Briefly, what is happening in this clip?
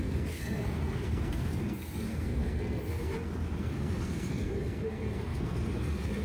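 Loaded covered hopper cars of a freight train rolling past close by at speed: a steady, loud rumble of steel wheels on the rails with irregular sharp clanks.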